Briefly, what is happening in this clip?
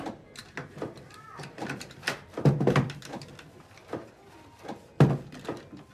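Hard plastic canister-filter parts, the canister lid and the white stacked media baskets, being handled and set down: a string of clicks and clattering knocks.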